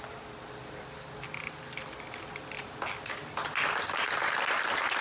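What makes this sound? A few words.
applause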